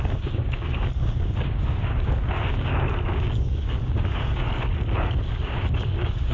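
Wind on the microphone as a heavy, steady rumble, over the rushing and irregular slapping of choppy water under a windsurf board sailing at speed.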